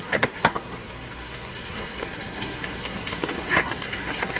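Telephone handset clicks: several sharp clicks in the first second as the receiver goes down on its cradle, then fainter clicks about three to four seconds in as it is lifted again to call the operator. A steady low hum runs underneath.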